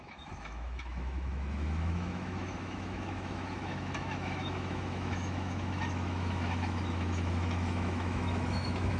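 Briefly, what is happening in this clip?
Komatsu D65E crawler bulldozer's diesel engine running under load as it pushes beach sand with its blade, with clicking and clanking from the steel tracks.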